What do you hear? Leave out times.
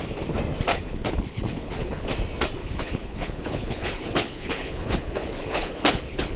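Passenger carriages of a steam heritage train rolling along, their wheels clicking over the rail joints in a recurring rhythm over a steady rumble, heard from an open carriage window.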